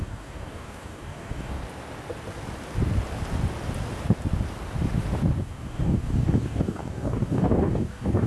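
Wind buffeting the camera microphone in an uneven low rumble, the gusts growing much stronger about three seconds in.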